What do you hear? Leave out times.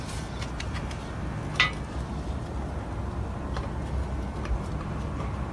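Light metal-on-metal handling sounds as a bearing-installer tool is set into a balance-shaft bore of a 4G63T engine block.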